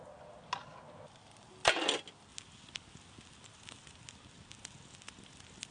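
Wood campfire crackling, with scattered sharp pops and one louder, longer burst of noise about one and a half seconds in.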